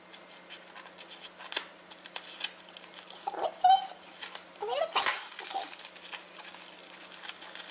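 A parcel's packaging being opened: irregular crinkling, rustling and small clicks. A child's voice makes two brief sounds midway.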